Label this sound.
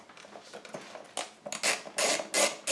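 ratchet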